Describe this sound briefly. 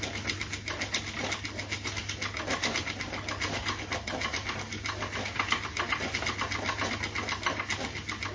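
Spinning wheel running steadily while plying yarn: a continuous low hum with fast, even ticking from the moving parts.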